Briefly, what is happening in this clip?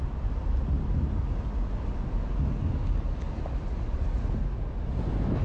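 Wind buffeting the microphone.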